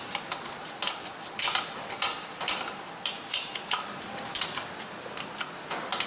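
A small steel open-end spanner clicking and clinking on the flange nuts of a tractor's rear axle housing as they are run down by hand: an irregular series of short, sharp metallic clicks, two or three a second.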